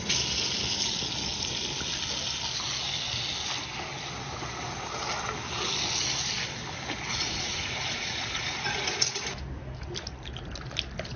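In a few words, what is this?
water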